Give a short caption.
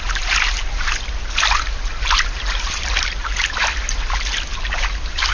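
Water trickling and splashing in quick, irregular little drips and bubbles, over a steady low hum.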